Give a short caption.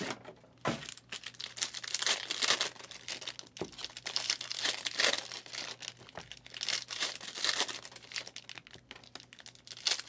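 Foil trading-card pack wrappers from Mosaic NFL hobby boxes being torn open and crinkled, one pack after another, in repeated bursts with short pauses between.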